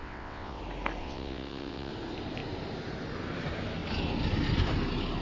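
E-GO Cruiser v2 electric longboard rolling on asphalt: a steady rumble of the wheels over the road surface that swells about two thirds of the way through, with one short click about a second in.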